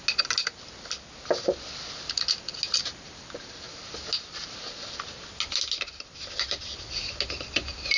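Metallic clicks and clacks of a Colt 1903 Pocket Hammer pistol being handled and taken apart by hand, the slide and small steel parts clicking. The clicks come irregularly, some singly and some in quick runs.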